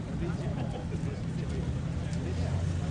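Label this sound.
car engine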